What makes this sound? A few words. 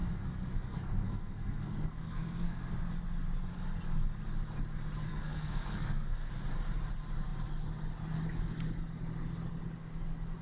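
car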